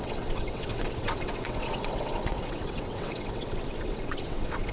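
Steady rush and wash of water around a small boat on the river, with faint scattered small clicks.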